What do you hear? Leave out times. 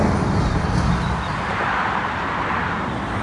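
Road traffic: cars passing on a road alongside, with tyre noise.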